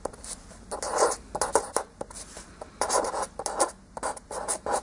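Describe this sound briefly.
A pen scratching across paper as someone writes by hand, in short, irregular strokes with brief pauses between them.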